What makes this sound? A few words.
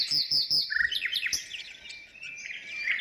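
budgerigar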